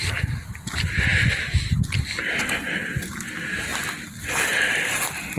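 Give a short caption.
Footsteps crunching through dry leaf litter on a woodland path, with irregular rustles and soft thumps as the walker moves.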